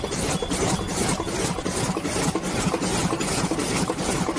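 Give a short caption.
Debao 138S high-speed paper cup machine running in production, its rotary forming stations cycling in a fast, even clatter over a steady hum.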